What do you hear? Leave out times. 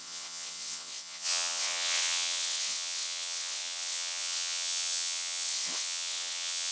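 Egg fried rice sizzling as it is stir-fried in a frying pan on high heat, with a spatula scraping and knocking against the pan a few times.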